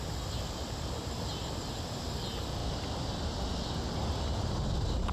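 Steady insect chorus of shrill chirring, with a low rumble underneath and a single faint click near the end.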